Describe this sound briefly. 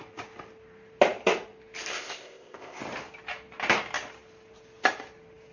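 Handling noises: a few sharp clicks and taps with short spells of rustling in between, as things are picked up and moved by hand. A faint steady hum runs underneath.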